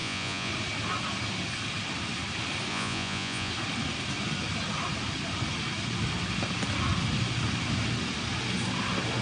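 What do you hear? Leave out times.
Steady hissing background noise.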